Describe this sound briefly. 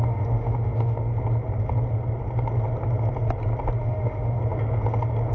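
Steady, loud low rumble of wind buffeting and road vibration picked up by a handlebar-mounted GoPro Hero 4 on a moving bicycle, with scattered faint clicks.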